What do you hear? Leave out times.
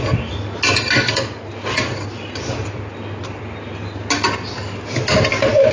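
Metal spoon stirring meat in masala in a metal cooking pot, with irregular clinks and scrapes against the pot's sides and bottom.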